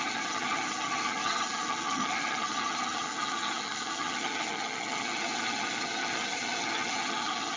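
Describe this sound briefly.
Wood lathe motor running steadily with a bowl spinning on it, a steady hum with a few held tones.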